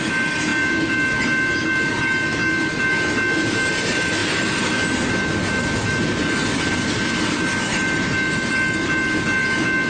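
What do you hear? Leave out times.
Double-stack container freight train rolling steadily past: a continuous rumble and clatter of steel wheels on rail. Several steady high ringing tones hold over it throughout.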